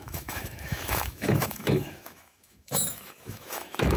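Footsteps through grass with faint rustling and a few soft knocks.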